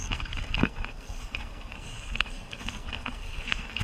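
Wind buffeting the microphone and water sloshing against a seawall, with a spinning reel being wound in and a hooked mangrove jack splashing at the surface. Scattered sharp clicks and splashes come through the steady noise.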